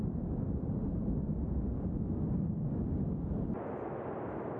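A low, steady rumble that cuts abruptly, about four seconds in, to the steady roar of the Cumbre Vieja volcano erupting, with lava fountaining from its vent.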